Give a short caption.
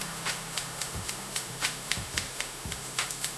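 Hair-cutting scissors snipping through wet hair.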